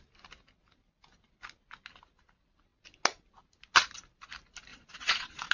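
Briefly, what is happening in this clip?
A small cardboard candy-and-toy box being handled and opened. First comes a quick run of sharp clicks and taps.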